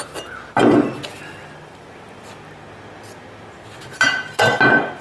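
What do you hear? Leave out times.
Cut-open pieces of a Honda EU2000i generator's sheet-steel muffler clinking and knocking as they are handled and set down.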